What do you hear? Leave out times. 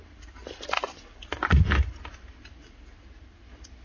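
Hard parts being handled on a workbench as a power-tool motor stator and red plastic housing halves are fitted together: a few light clicks.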